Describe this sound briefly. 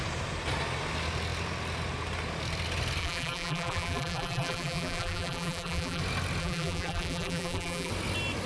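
Diesel engine of a Mahindra backhoe loader running steadily as its backhoe arm digs.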